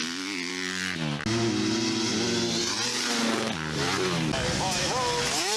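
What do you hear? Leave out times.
Several motocross bike engines revving up and down as they race round the track, pitches rising and falling over one another throughout.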